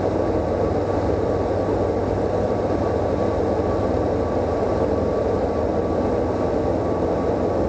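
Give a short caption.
Cabin noise of a CSA PS28 Cruiser light aircraft in flight: its Rotax 912 four-cylinder engine and propeller giving a loud, steady drone.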